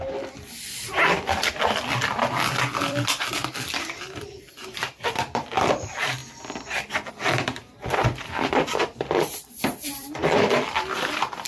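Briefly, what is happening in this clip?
Small Qualatex 5-inch latex balloon squeaking and rubbing under the fingers in short, irregular squeaks as some of its air is let out to make it as small as possible.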